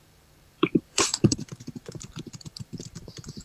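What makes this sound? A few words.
clicking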